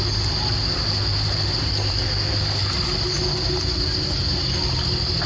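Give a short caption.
Steady high-pitched drone of insects over a low rumble.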